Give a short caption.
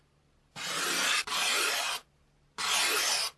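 Hand-worked rubbing on a workpiece: a quick rasping run of rapid scratches.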